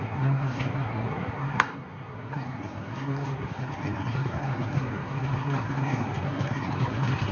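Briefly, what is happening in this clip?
Water poured in a steady stream from a plastic bottle into a steel pressure cooker of minestrone, with a few light knocks. A steady low hum runs underneath.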